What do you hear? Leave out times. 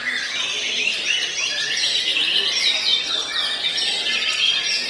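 White-rumped shamas (murai batu) singing without pause, a dense stream of rapid, varied whistles and trills from several birds at once.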